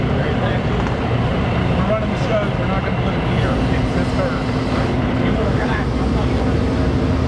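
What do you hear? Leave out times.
Semi-truck diesel engine running steadily as the rig is manoeuvred, with people talking nearby.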